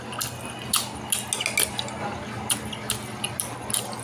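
Close-up chewing of stewed bamboo shoots and rice: about ten short, sharp mouth clicks and smacks at an uneven pace, over a faint steady hum.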